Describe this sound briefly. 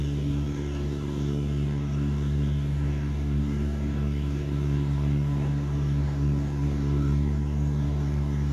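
Kubota BX2660 sub-compact tractor's three-cylinder diesel engine running steadily.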